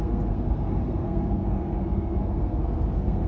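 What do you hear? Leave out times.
Steady road rumble and engine hum of a car cruising at highway speed on the interstate, heard from inside the cabin.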